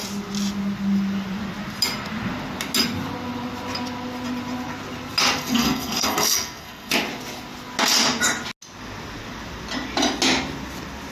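Metal tool parts being handled: an irregular string of sharp clanks and clinks with short ringing, the loudest about seven and a half seconds in and near the end.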